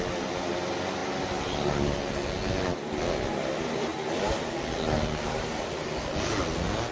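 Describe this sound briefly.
Motorcycle engines running hard as the riders circle the wall of a well-of-death drum. The pitch swells and falls over and over as the bikes go round.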